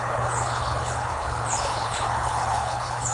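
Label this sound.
rifle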